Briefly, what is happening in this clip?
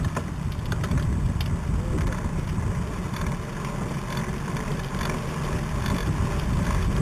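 Low rumble of wind buffeting the microphone and tyres rolling on tarmac from a recumbent trike riding at race speed, with scattered light clicks.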